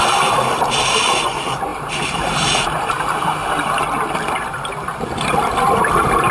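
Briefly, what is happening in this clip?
Scuba regulator breathing underwater: a hiss on each breath in.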